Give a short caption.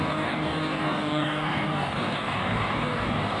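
Heavy diesel engines of a Komatsu hydraulic excavator and a crawler bulldozer running steadily under work while the excavator digs out the bulldozer, which is bogged in mud. The engine note shifts a few times as the load changes.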